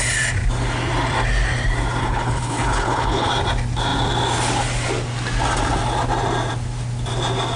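Felt-tip marker rubbing across paper in a series of drawing strokes, each a second or two long with short breaks between, as a pencil outline is traced over in ink. A low steady hum runs underneath.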